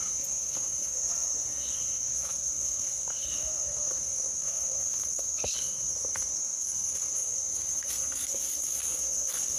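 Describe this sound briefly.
Insects chirping in a steady high-pitched chorus, with footsteps crunching on leaf litter and grass along a trail.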